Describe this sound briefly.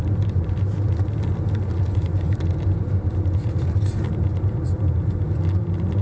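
Car cabin noise while driving: a steady low rumble of engine and tyres on the road.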